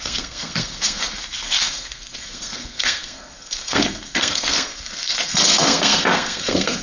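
Footsteps and irregular knocks, scuffs and rustles of junk being stepped on or brushed against, with a louder scraping rustle about five and a half seconds in.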